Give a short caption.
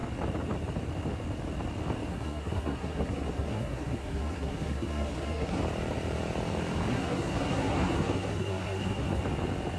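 Motorcycle engine running while being ridden, its pitch rising and falling with the throttle.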